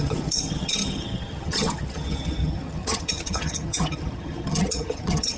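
Pieces of raw tapioca (cassava) dropped by hand into an aluminium pressure cooker of water: scattered light knocks and clinks against the pot at irregular intervals.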